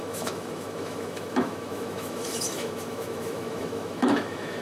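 Trading cards handled on a tabletop playmat: a soft tap about one and a half seconds in and a sharper, louder tap a little after four seconds, with faint card sliding between, over a steady low hum.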